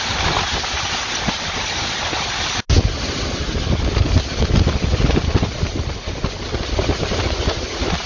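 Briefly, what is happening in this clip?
Hurricane-force eyewall winds howling in gusts, with heavy wind buffeting on the microphone.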